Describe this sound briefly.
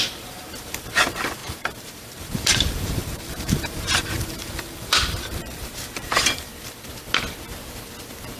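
Split firewood being stacked onto a woodpile.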